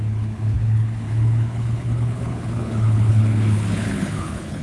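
City bus engine running with a steady low drone as the bus drives up and passes close by. The drone drops away about three and a half seconds in while a hiss rises as the bus goes past.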